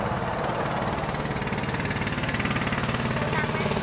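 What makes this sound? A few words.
vehicle engine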